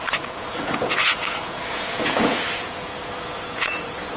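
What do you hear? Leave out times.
A chinchilla scrambling over a plastic mop bucket on its side: three sharp clicks as its feet land on the hard plastic, with soft scratching and rustling in between.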